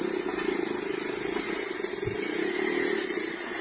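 Kawai BM-86 USB-powered computer speakers playing a steady, engine-like drone with hiss.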